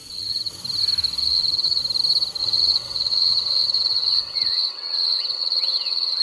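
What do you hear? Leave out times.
Forest insects, cricket-like, chirping in a steady, fast-pulsing high trill.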